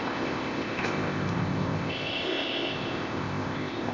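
Road traffic noise: a steady hum of vehicles, with a brief high-pitched tone about two seconds in.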